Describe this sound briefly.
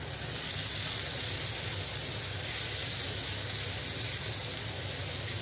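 Shirataki rice frying in a wok with a steady sizzle, while a silicone spatula stirs and scrapes it through the oil.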